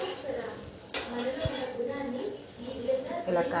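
Dosa sizzling on a hot tawa, with a sharp click about a second in.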